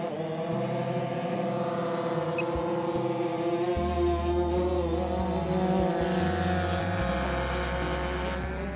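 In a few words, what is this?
drone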